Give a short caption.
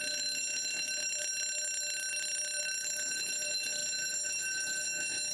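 Edwards Durabell fire alarm bell ringing continuously and loudly, set off by a pulled manual pull station on a single-zone Edwards 1526 panel that sounds its bell on continuous (uncoded) signalling.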